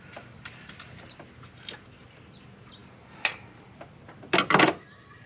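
Hand tool and rubber hose clicking and knocking against engine-bay parts as a hose is worked onto an oil catch can fitting. There are scattered light clicks, a sharp click about one and a half seconds in, another at three and a half, and a brief clatter of several knocks near the end.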